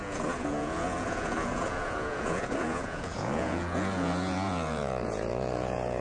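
Yamaha YZ250 two-stroke single-cylinder motocross engine at race pace, its pitch rising and falling repeatedly as the throttle is worked and the gears change.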